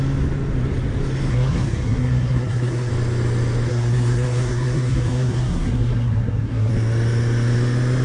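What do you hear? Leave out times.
Kawasaki Z1000's inline-four engine running at a steady pace through bends. Its pitch dips briefly a few times as the throttle eases.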